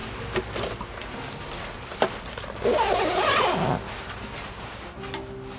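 Rustling and crinkling of a nylon down sleeping bag as a person wriggles into it on a camp cot, with scattered sharp clicks. About halfway through comes a louder sound of about a second with a wavering pitch.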